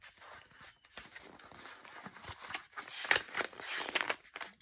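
Paperback picture book's pages rustling as they are handled and turned, with a louder flurry of paper rustling about three seconds in.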